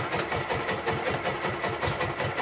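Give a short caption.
Engine of a motorised outrigger fishing boat (banca) running steadily, with a rapid, even beat.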